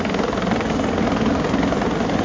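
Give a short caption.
Heavy vehicle engine running steadily at a constant speed, loud and unbroken.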